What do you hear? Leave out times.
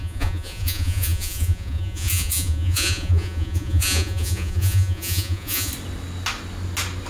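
Scattered metal clinks and clicks of hand tools and engine parts being handled during an engine teardown, about nine at irregular intervals, over a steady low hum.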